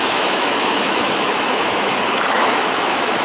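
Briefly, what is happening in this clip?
E5-series Shinkansen train moving slowly along the platform: a steady rushing noise with a thin, high, steady whine over it.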